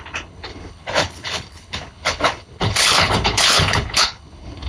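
Ratchet wrench with a 14 mm socket turning an acorn nut onto a motorcycle rear-rack bolt. It gives several short runs of ratcheting clicks, the loudest and longest about three seconds in.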